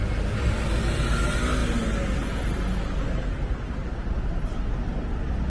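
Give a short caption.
City street traffic: a steady low rumble of passing road vehicles.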